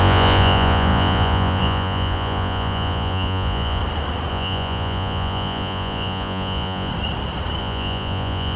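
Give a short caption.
American woodcock's wing twitter: a steady high trill from the male's wings during his courtship skydance flight.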